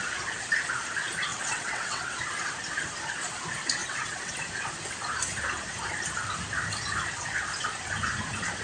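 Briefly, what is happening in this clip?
Steady rain, a dense patter of countless drops.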